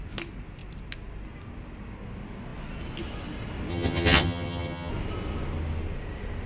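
Steel feed pump liner rings clinking against each other and the metal tray as they are picked up and set down: a few light ringing clinks, then a louder cluster of clinks about four seconds in.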